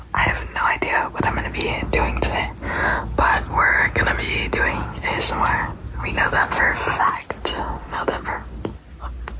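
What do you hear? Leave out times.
A woman whispering to the camera, close to the microphone.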